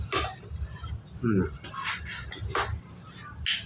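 A person eating with sharp mouth-smacking clicks, three in all, and a short hummed "mm" about one and a half seconds in.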